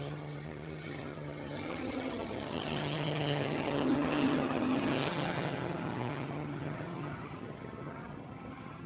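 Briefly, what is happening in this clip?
Crop-dusting airplane passing low overhead.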